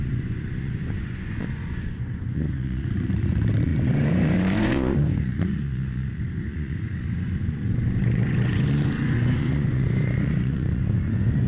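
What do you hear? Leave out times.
A column of motorcycles riding past one after another, engines revving up in rising sweeps as each rider accelerates through the gears.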